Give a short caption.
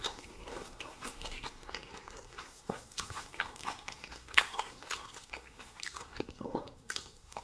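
Chewing and biting of crisp, freshly made napa cabbage kimchi with Spam and rice: a steady run of short crunches and chewing sounds.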